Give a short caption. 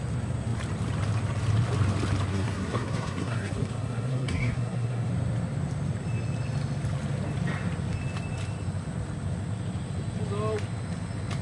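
A low, steady motor drone runs throughout.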